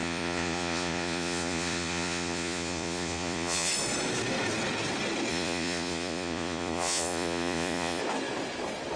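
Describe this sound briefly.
A České dráhy double-deck electric commuter train rolls past with wheel rumble and clatter that slowly fades as it leaves.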